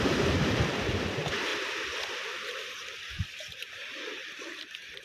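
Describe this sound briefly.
Surf washing in.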